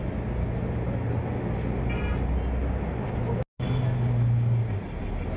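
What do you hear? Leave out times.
Volvo 8400 city bus on the move, heard from onboard: a steady low engine hum that swells and eases, with road and traffic noise.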